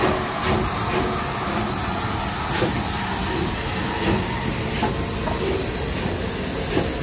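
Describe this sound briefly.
Battle of Britain class Bulleid Light Pacific steam locomotive with steam hissing steadily from around its cylinders.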